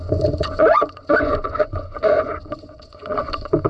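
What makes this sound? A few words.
water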